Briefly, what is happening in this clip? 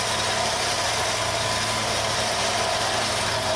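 Electric winch on a Land Rover's front bumper spooling in its steel cable to take up tension.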